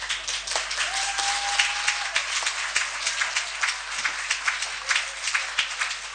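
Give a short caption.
Audience applauding.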